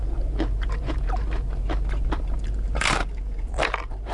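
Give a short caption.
Crunching and chewing of crispy fried tempeh dipped in sambal, and bites of raw bird's eye chilies.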